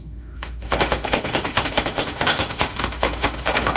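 A tarot deck being shuffled by hand: a rapid, uneven run of crisp card clicks, starting about half a second in.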